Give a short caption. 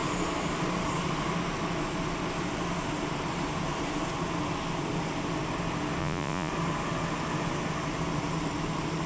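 Inside a car of an MTR Kwun Tong Line M-train electric multiple unit running through the line: a steady rumble of wheels and running gear.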